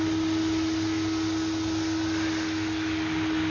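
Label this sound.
vacuum cleaner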